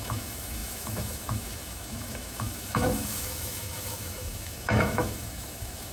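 Sliced mushrooms sizzling in a hot nonstick frying pan while a silicone spatula stirs them. The butter has been soaked up and the mushrooms have not yet let out their water. The spatula knocks against the pan about three seconds in and, loudest, about five seconds in.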